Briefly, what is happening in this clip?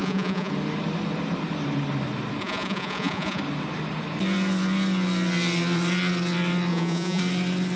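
Race car engines running steadily at high revs on an ice-racing track, a continuous drone that drifts slowly up and down in pitch, with a hiss over it that swells and fades.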